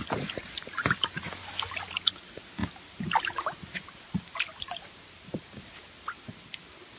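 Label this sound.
water splash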